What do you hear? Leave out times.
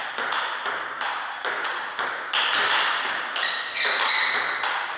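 Table tennis rallies.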